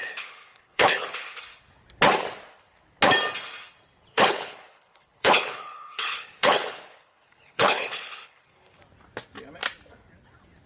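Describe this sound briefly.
Handgun shots during an action pistol course of fire.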